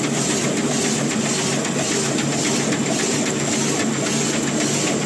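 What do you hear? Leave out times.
WeenTek WK-300 Pro A3 DTF printer line running: a steady mechanical hum and hiss.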